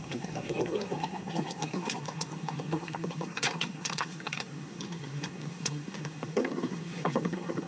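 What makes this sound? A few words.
cookware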